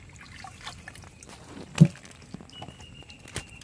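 Bamboo fish trap (chai) being handled as it is lifted out of the water into a wooden boat: rattling of the bamboo slats and wet plants, with a loud knock about halfway through and a smaller knock near the end.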